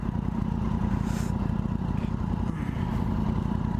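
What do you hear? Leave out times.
Sport-bike engines running at low revs in slow traffic: the rider's own 2012 Triumph Daytona 675 inline-three with a Yamaha R1 alongside. A steady, even engine note with no hard revving.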